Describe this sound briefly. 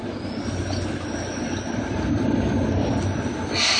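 Seibu 2000 series electric train heard aboard a motor car, a steady rail rumble and running noise.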